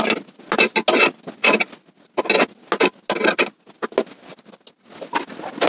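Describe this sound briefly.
Car scissor jack being cranked by hand under a heavy, loaded cabinet.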